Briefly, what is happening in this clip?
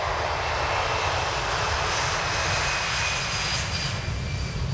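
U.S. Air Force C-17 Globemaster III's four turbofan engines at takeoff power during its takeoff roll.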